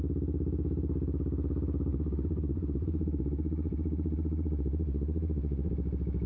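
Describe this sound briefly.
Boots splashing through a shallow puddle.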